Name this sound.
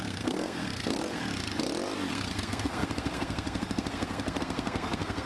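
motorcycle engine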